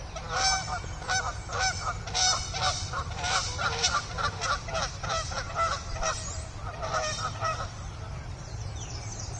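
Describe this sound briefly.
Canada geese honking over and over.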